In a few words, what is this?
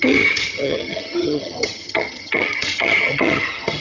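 chisel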